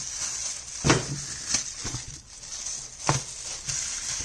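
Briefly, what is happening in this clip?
Plastic wrapping rustling and crinkling as a slab of raw pork is unwrapped and handled.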